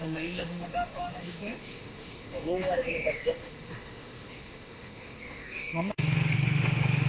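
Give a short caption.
Insects chirring in a steady, high-pitched drone, with faint voices in the distance.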